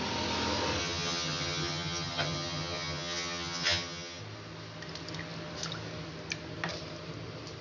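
A wooden spoon stirs sugar, water and citrus pieces in a metal pot, with the liquid sloshing and squishing. The spoon knocks against the pot a few times, loudest about three and a half seconds in, over a low steady hum.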